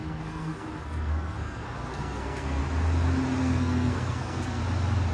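Cars driving along a city street close by, their engines humming low and growing louder toward the end as a car comes nearer.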